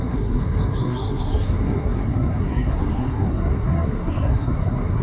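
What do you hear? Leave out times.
Steady low rumble of road noise from a car driving on the highway. A few short, faint, high chirps, likely birds, come now and then.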